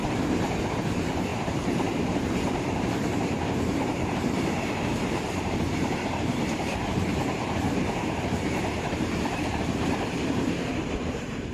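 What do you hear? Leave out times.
SNCF Alstom Prima BB 75000 diesel locomotive approaching and going past.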